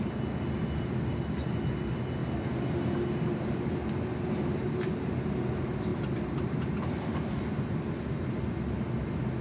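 A steady low rumble with no clear pitch, with a faint hum in the middle and a couple of faint clicks.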